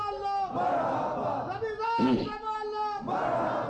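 A man's voice through a microphone chanting long held notes, alternating with a crowd shouting together in response.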